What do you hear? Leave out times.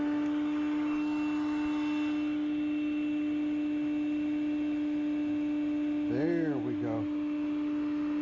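Wet/dry shop vacuum running steadily with a constant whine, hooked to an air conditioner's condensate drain line to suck out a clog.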